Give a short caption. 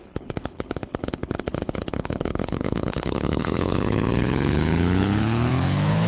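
A 3-against-2 rhythm of tapped clicks, the right hand playing three pulses for every two of the left, played back from an audio editor and speeding up until the clicks blur into two rising tones.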